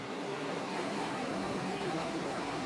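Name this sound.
ocean surf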